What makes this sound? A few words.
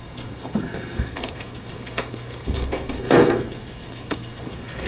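hand tools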